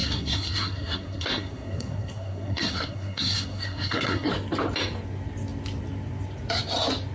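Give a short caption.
A spatula scraping and tapping against a wok and a ceramic bowl as cooked pumpkin is scooped out, in irregular clinks and scrapes, over a steady low hum.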